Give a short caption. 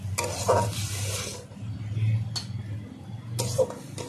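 Metal spatula scraping and clinking against a steel plate and wok as cooked greens are scooped out, in a series of separate short scrapes over a steady low hum.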